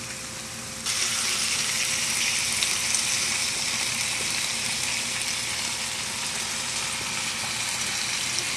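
Oxtails frying in oil and sauce in a cast-iron skillet: a steady sizzle that gets suddenly louder about a second in and stays strong.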